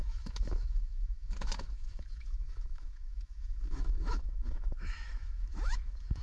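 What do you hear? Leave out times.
Red snapper being stuffed into an insulated fish bag on a boat deck: scattered scrapes, rustles and knocks of the bag and gloved hands, over a steady low rumble.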